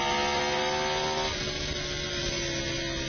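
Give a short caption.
Onboard sound of a Ducati 1098-series V-twin superbike at racing speed.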